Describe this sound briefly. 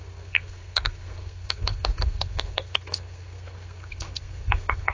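Close-mic ASMR 'tuk tuk' mouth sounds.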